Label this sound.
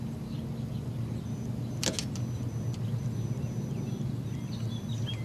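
outdoor ambience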